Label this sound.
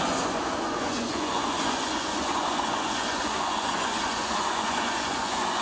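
train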